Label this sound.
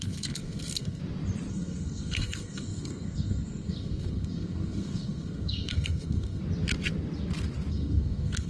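pruning shears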